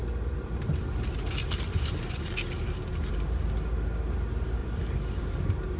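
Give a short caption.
Chrysler 300 heard from inside the cabin while driving: a steady low rumble of engine and road noise that swells louder a few times, with a few brief clicks.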